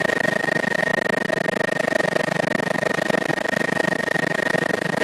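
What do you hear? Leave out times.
Helicopter in steady flight, heard from aboard: an even engine and rotor noise with a steady high whine running through it.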